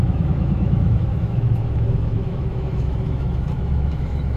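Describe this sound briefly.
Cabin noise inside a moving car: a steady low rumble of engine and road.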